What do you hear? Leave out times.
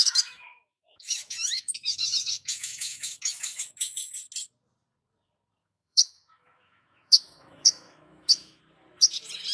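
Sogon (brown-throated sunbird) singing.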